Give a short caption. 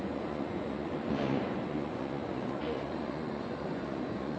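Steady wash of distant city and traffic noise heard from high above.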